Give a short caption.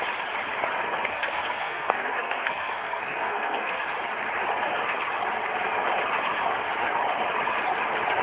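HP-250C-PS peel-and-seal pocket envelope making machine running steadily: a continuous, even mechanical clatter of its rollers and feed mechanism.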